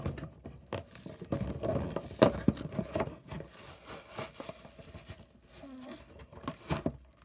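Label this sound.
plastic packaging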